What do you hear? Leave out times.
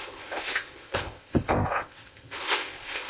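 Plastic bubble wrap rustling and crinkling in the hands as it is pulled off a wrapped object, in irregular bursts.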